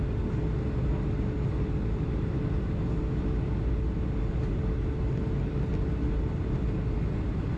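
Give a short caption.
Boeing 757 cabin noise during the descent on approach.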